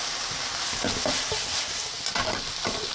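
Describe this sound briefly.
Okra and thick fried tofu sizzling in a hot nonstick frying pan.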